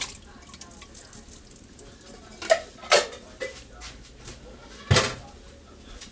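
About five sharp metal clinks and knocks, spaced irregularly, from a tin can and a stainless steel stockpot as canned diced tomatoes are emptied into the pot, over a low steady hum.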